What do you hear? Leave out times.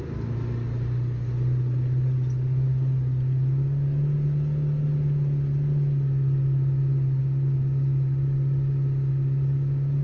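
Lada Niva's four-cylinder engine pulling at high, steady revs.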